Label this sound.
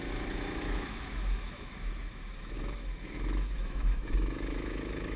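kart engine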